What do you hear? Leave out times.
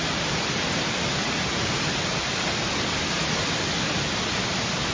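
Steady rush of a waterfall pouring through a rocky river canyon.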